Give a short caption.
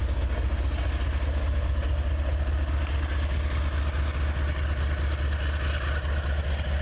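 Diesel locomotive engine running with a steady, low rumble.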